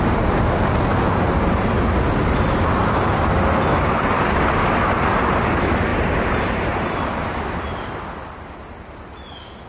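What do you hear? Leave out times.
Outdoor field ambience of crickets and other insects chirring steadily in high, fast-pulsing trills.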